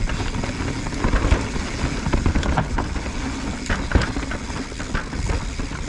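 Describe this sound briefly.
Mountain bike riding fast down a dirt trail: knobby tyres rolling over dirt, stones and dry leaves under a steady rushing noise, with frequent knocks and rattles from the bike jolting over bumps.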